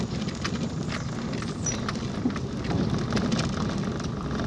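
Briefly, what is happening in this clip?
Car driving on a rough dirt road, heard from inside the cabin.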